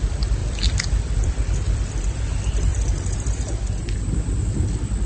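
Woodland insect sounds: a steady high-pitched insect whine, with a rapid run of very high insect chirps peaking about two and a half seconds in, over a low rumble of light wind.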